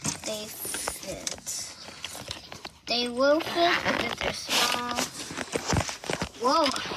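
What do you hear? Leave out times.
Small toys being handled and rummaged at close range: scattered clicks, taps and rustles.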